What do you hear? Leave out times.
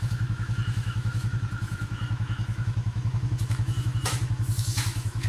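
Motorcycle engine idling with a steady, even beat.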